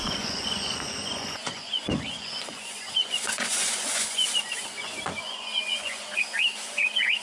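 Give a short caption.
Small birds chirping in quick clusters of short calls, coming and going.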